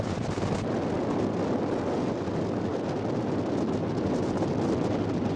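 Motorcycle engine running steadily under a constant rush of wind, heard from a moving motorbike.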